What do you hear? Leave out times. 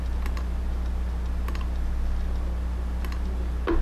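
A few faint computer mouse clicks.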